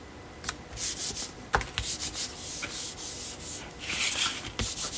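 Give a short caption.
Bone folder rubbing along the creases of a cardstock card, a scratchy papery scraping in quick back-and-forth strokes.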